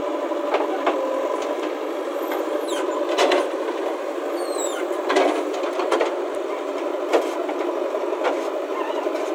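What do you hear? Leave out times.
A machine running with a steady hum.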